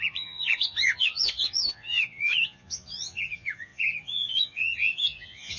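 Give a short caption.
Oriental magpie-robin (kacer) singing loudly and without a break: a fast run of varied whistles, chirps and slurred glides.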